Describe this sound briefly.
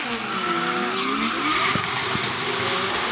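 Several drift cars sliding in tandem: their engines rev up and down, rising and falling in pitch over one another, and their tyres screech as they slide.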